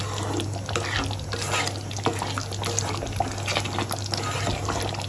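Thick, creamy shahi paneer gravy simmering in a pan, with small soft bubbling pops. A spatula is stirred through the gravy in the latter part.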